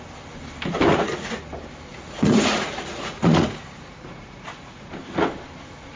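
Large cardboard model-kit boxes being handled: a brushing scrape about half a second in, then two sharp knocks about two and a half and three and a half seconds in, and a softer knock near the end.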